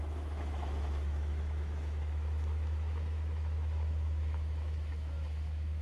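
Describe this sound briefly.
Heavy cargo trucks' diesel engines running with a steady low rumble on a gravel hill climb, and a pickup driving past over loose gravel.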